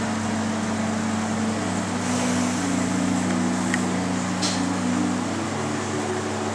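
Steady low electrical hum and hiss of running aquarium equipment. Low held tones step up and down in pitch every second or two over it.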